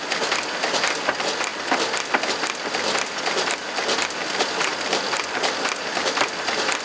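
Print-finishing machinery running, with a dense, irregular clatter of paper and moving metal parts, several sharp clicks a second.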